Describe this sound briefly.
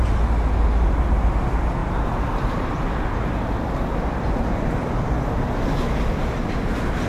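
Road traffic on a city street: steady traffic noise.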